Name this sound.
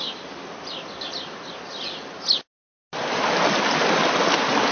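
birds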